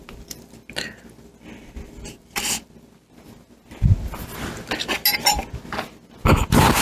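Fork and knife clicking and scraping against a plate and a nonstick saucepan as cooked chicken is moved out, with a sharp knock about two and a half seconds in. Near the end comes a louder rustling, crunching handling noise.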